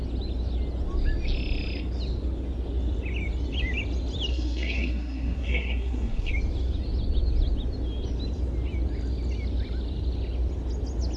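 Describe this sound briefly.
Several small songbirds singing and calling.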